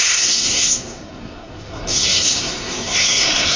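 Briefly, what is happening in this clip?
Water poured into a steel bowl over flattened rice (poha) to rinse it, in several spells.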